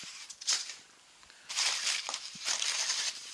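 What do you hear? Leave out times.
Bubble wrap and cardboard packing being handled and pulled out of a box: crinkling and rustling in bursts.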